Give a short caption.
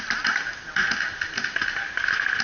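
Paintball markers firing on the field in rapid bursts of sharp pops, several guns at once, going on and off through the whole stretch.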